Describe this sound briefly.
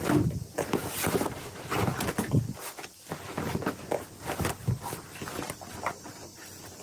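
An area rug being handled on a laminate floor: footsteps, rustling and the rug dragging and flapping as it is lifted and folded back, with scattered knocks.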